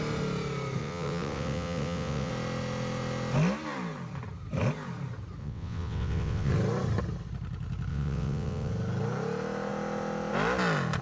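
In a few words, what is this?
motorcycle exhaust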